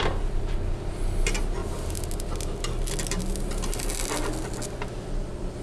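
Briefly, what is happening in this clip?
Metal spatula scraping and tapping a nonstick frying pan as a thin crepe cooks, with scattered clicks of kitchen utensils over a low steady hum.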